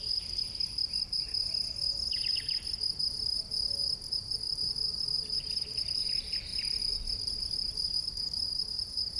Valonsadero, Soria, Spain - Grilos em Valonsadero - Crickets chirping in Valonsadero
Crickets chirping during the day time in the Valonsadero Natural park, Soria, Spain. Recorded in the Spring of 2012, as part of the Douro Soundscape Project.
16 April 2012